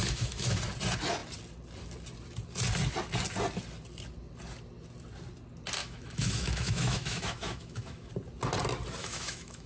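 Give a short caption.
Knife cutting up a head of raw cabbage on a cutting board.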